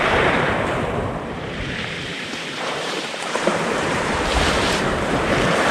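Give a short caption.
Black Sea surf breaking on a pebble beach.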